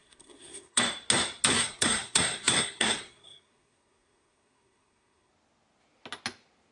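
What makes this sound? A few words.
hammer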